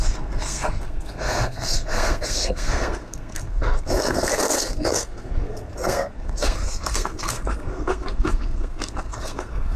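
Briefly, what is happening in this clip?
Close-miked eating of rice noodles: repeated wet slurps as noodles are drawn into the mouth, with chewing between them.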